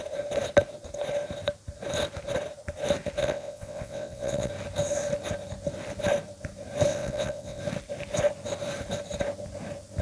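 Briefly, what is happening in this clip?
Irregular small clicks and light taps of something being handled close by, over a steady faint hum.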